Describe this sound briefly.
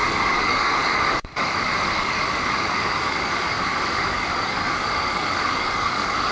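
A 20 m waterfall and its stream, heard as a steady rush of falling water.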